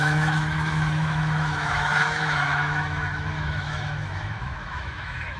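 Drift car's engine held at steady high revs while its tyres squeal and skid as it slides sideways, loudest at the start and gradually fading as the car moves away.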